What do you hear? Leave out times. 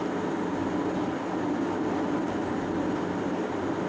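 Steady, unchanging background hum with a hiss, with no distinct events.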